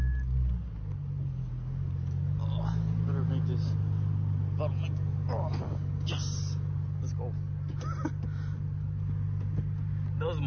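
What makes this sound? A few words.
car engine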